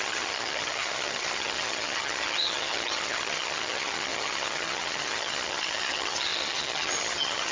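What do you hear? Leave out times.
Steady rushing of flowing river water, with short, high bird chirps scattered throughout.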